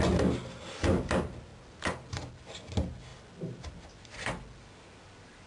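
Sharp plastic clicks and knocks from a Candy washing machine's fittings being handled, a quick cluster in the first second and a half, then single knocks about once a second, with a loud one near four and a half seconds.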